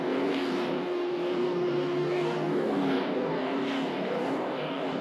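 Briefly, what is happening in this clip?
A pack of motorcycles riding together, many engines running at once, their pitches shifting up and down as they rev and pass. It is heard as an old film soundtrack with the deepest bass missing.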